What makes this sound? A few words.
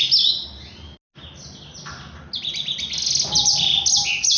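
songbird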